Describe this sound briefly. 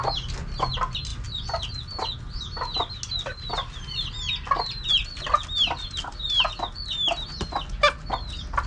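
Chickens clucking and peeping.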